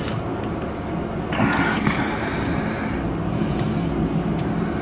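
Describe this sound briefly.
Drawing pencils clicking and rattling against one another as they are handled, in scattered clicks and two short rustling spells, over a steady low hum.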